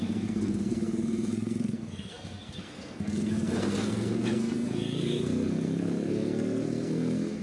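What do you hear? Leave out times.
Motorcycle and scooter engines running as they pass close by on a busy street, loudest in two stretches, with people's voices around.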